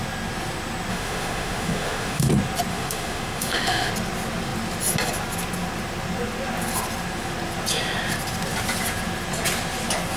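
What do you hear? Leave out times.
Light clicks and knocks from a Huawei Mate 9's disassembled metal housing being handled and turned over in the hands.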